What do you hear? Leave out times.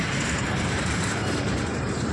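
Indian Railways goods train of covered box wagons (BCNA type) rolling past. The steel wheels clatter on the rails over a steady low rumble.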